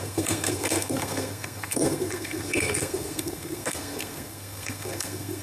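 Irregular small clicks and taps from a plastic bulb holder and its wire being handled while the wire end is fitted to the holder's brass terminal, with the sharpest clicks about two seconds and three seconds in.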